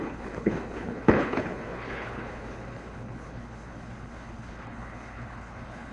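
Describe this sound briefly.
Fireworks going off.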